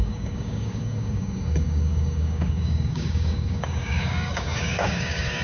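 BMW G30 radiator (active grille) shutter actuator motor running with a low steady hum from about one and a half seconds in, with a few light clicks, as the shutter louvers are driven open during a function test; both shutters are working.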